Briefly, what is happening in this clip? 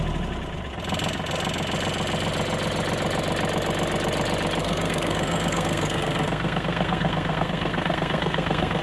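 Kubota L1-series tractor's diesel engine idling steadily just after a cold morning start.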